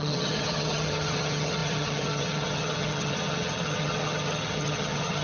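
Tattoo machine running with a steady hum while its needle lines skin.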